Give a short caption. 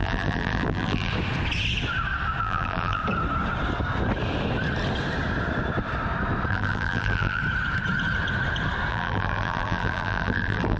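OTL Storm electric go-kart's motor whining at speed, its pitch rising and falling as the kart speeds up and slows for the corners, over steady tyre and rushing noise from the kart scrubbing through turns on a concrete floor.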